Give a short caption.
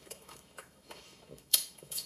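Close-up mouth sounds of someone chewing a mouthful of food, soft wet clicks.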